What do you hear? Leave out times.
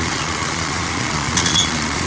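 Steady street traffic noise and low vehicle rumble as an AKSM-32100D trolleybus drives up and pulls in to the stop.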